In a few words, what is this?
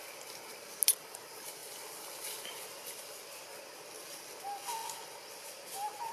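animal call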